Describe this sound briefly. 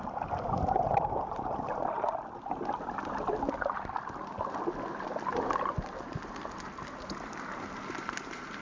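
Sea water heard through an underwater camera, in three cut-together stretches.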